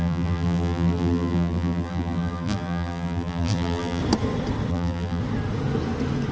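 Low, steady rumble of a motor vehicle's engine running, swelling a little near the start and again near the end, with three short sharp clicks about midway.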